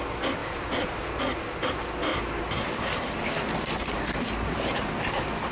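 Grooming brush rasping through a golden retriever's long, thick coat in short, irregular scratchy strokes, a few per second.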